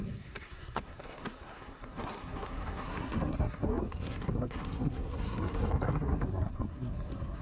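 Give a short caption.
Mountain bike rolling fast over a dirt singletrack: tyres running on dirt and wind buffeting the microphone, with frequent sharp clicks and knocks from the bike rattling over bumps.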